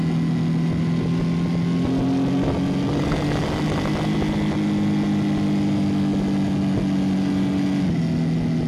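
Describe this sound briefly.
Motorcycle engine running under way, over a steady rush of wind and road noise.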